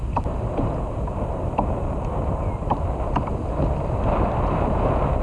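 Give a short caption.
Wind buffeting the microphone with a steady low rumble, while choppy water laps against a kayak's hull, with scattered light clicks throughout.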